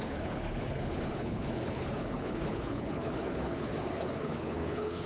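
Vintage Lo-V subway cars running through a tunnel: a steady loud rumble of wheels on rail.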